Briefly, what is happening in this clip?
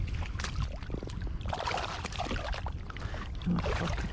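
Wind buffeting the microphone.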